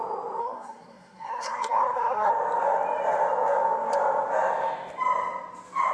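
An animal crying in long, drawn-out howls: one running about three seconds, then two short cries near the end.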